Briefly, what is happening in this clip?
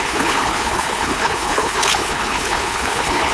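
Steady flowing water of a small stream.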